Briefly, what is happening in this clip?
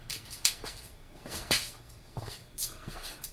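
Hand tools and small metal parts being handled, giving a dozen or so light, separate metallic clinks and clatters.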